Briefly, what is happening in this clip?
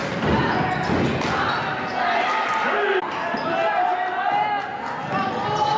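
Live game sound from a basketball gym: the ball bouncing on the hardwood court among voices from players and spectators, echoing in the hall.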